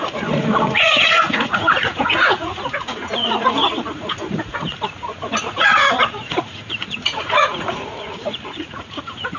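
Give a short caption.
A flock of chickens clucking and calling as they feed, many short calls overlapping.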